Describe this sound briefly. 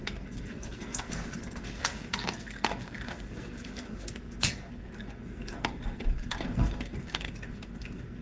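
A small dog eating from a stainless-steel bowl set in a metal wire stand. The bowl clinks and knocks at irregular moments.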